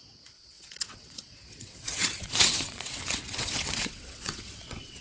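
Dry fallen leaves rustling and crackling as a hand pushes through the leaf litter on the forest floor. The crackles come unevenly, faint at first and busiest about halfway through.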